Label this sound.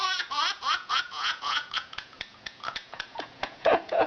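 baby laughter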